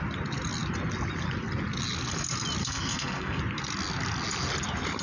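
A hooked fish being played on a spinning rod: scattered light clicks and ticks over a steady outdoor rush, then a splash about five seconds in as the fish thrashes at the surface.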